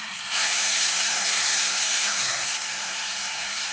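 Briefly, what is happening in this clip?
Cordless drill spinning an X-Maxx cushdrive spur gear assembly on its shaft, held by the bearing, to check the gear for wobble.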